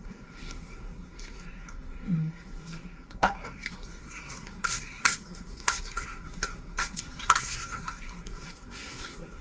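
Metal dishes and utensils clinking and scraping: irregular short taps and clinks, with several louder ones in the second half.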